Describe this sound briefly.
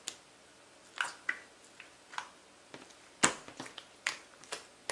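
Red slime being poked, stretched and squeezed by hand, giving a string of sharp, sticky pops and clicks at irregular intervals.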